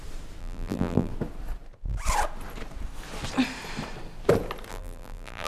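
A boot zipper being pulled and clothing handled, heard as a series of short rasping zips and rustles.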